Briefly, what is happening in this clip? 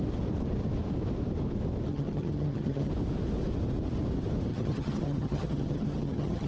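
Steady road noise of a car being driven: a constant low rumble of tyres and engine with a fainter hiss above it.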